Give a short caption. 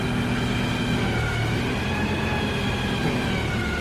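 A motor running steadily.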